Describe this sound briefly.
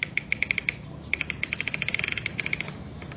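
Plastic toy tractor pushed along a hard surface, its wheels and body rattling in several bursts of rapid clicking.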